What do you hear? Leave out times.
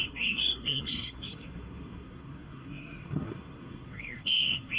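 Brown-hooded kingfisher calling: two phrases, each a quick series of short, high whistled notes.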